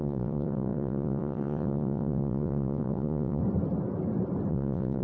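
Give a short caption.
Dump truck engine running at a steady pitch under way, with road noise.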